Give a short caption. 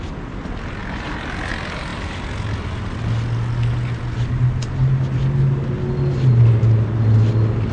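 A motor vehicle's engine running close by.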